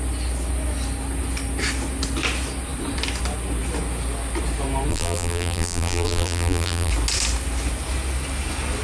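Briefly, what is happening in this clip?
Hand tiling work: a metal trowel scraping and clinking against the adhesive bucket and the tiles, with sharp knocks spread through, over a steady low rumble.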